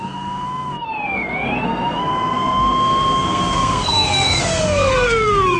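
Police car siren wailing in slow rises and falls, then winding down in one long falling glide near the end as the cruiser pulls up, over the low rumble of car engines.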